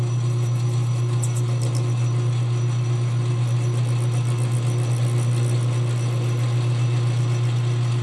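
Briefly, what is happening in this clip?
Metal lathe running steadily with a strong low hum while turning a PVC pipe fitting.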